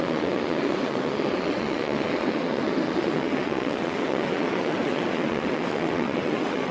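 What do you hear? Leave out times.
Steady rush of flowing river water, an even noise without rhythm or break.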